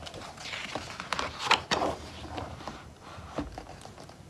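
A hardcover picture book's paper page being turned by hand: rustling and swishing for a couple of seconds, then a soft tap as the page is pressed flat.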